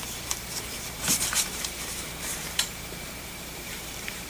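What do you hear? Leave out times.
Mostly quiet room tone with a faint steady high hum.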